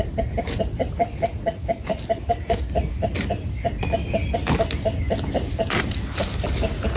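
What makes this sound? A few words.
chicken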